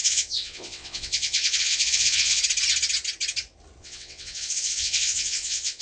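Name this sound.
songbird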